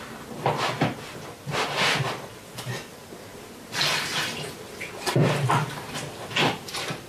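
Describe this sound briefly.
Hands mixing and kneading wet bread dough of flour and water in a plastic basin: irregular squelching and slapping.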